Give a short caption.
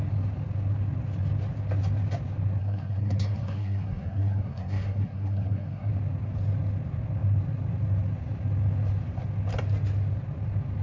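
Steady low hum with scattered sharp clicks and knocks of a kitchen knife cutting raw lung on a cutting board.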